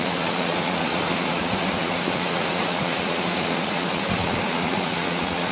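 Small waterfalls on a rocky mountain burn pouring into pools: a steady, even rush of falling water.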